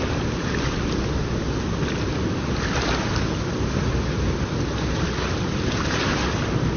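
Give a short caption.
Steady rush of flowing river water mixed with wind noise on the microphone.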